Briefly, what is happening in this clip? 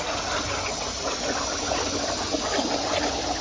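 Hypertherm Powermax85 plasma torch cutting 3/16-inch mild steel.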